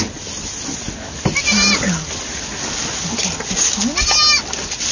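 A goat bleating three times, short wavering calls about two seconds apart, with a single sharp click about one and a half seconds in.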